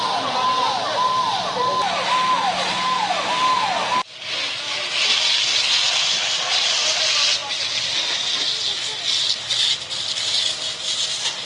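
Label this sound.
siren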